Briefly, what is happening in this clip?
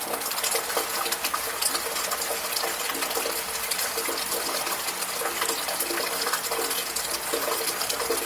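Steady rain falling on a tiled roof, with many small drips and splashes.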